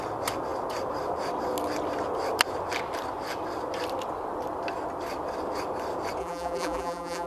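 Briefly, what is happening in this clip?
Knife blade scraping down a wooden stick, shaving off thin curls for a feather stick, with occasional sharp clicks over a steady background hiss.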